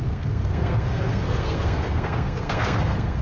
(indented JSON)
{
  "title": "鐵線里, Magong City - Small pier",
  "date": "2014-10-23 12:23:00",
  "description": "Small pier, The distance the sound of house demolition\nZoom H6 + Rode NT4",
  "latitude": "23.53",
  "longitude": "119.60",
  "altitude": "3",
  "timezone": "Asia/Taipei"
}